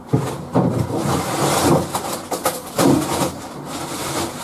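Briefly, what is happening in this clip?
Irregular knocks, bumps and rubbing, like doors, drawers or cupboards being moved and handled.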